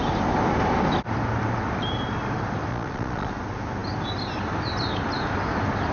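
Renfe series 313 diesel-electric locomotive running with a steady low hum, broken by a brief dropout a little under one and a half seconds in. Small birds chirp several times after the dropout.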